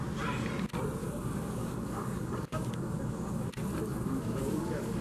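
Steady outdoor background noise with faint, distant human voices mixed in; no distinct animal call stands out.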